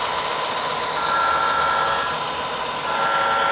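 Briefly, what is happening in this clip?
HO scale model diesel locomotives' onboard sound: a steady diesel engine running.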